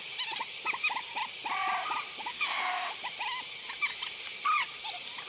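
Rail-family marsh birds (trích ré) calling: a rapid run of short, high call notes, some rising, over a steady hiss.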